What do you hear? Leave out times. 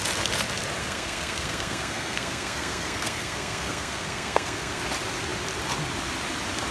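Steady rush of falling water from a nearby waterfall and stream.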